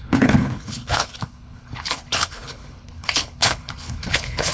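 Paper banknotes and a clear plastic binder sleeve rustling and crinkling as they are handled, in a series of short crackles, loudest about half a second in.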